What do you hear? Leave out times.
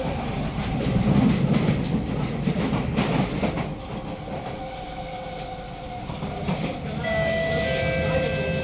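Kawasaki–CRRC Qingdao Sifang C151B metro train running on its rails, heard inside the carriage.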